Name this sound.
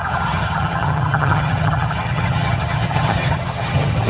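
train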